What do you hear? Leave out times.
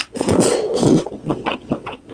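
Close-miked eating sounds: wet chewing clicks of creamy spicy fried noodles and sausage, broken several times by longer noodle slurps.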